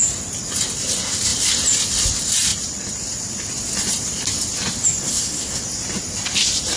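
Dorper ewe pulling hay through a slow-feed hay net and chewing: faint, irregular rustling and crunching, with one sharper click about two and a half seconds in.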